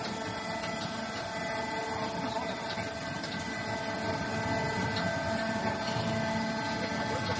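Steady hum of a running concrete block-making line and its lift stacker, several steady tones over a rough low rumble.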